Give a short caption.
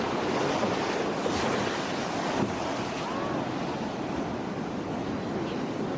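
Rough, choppy sea surging and breaking around a pier's pilings, with strong wind buffeting the microphone: a steady, loud rush of water and wind.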